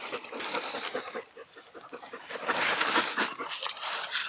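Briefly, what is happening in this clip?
A dog panting in two spells.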